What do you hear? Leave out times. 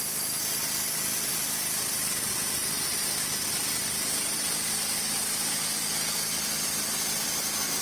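Wood-Mizer LT35 hydraulic sawmill running steadily, its engine and band blade at a constant pitch as it saws a squared log.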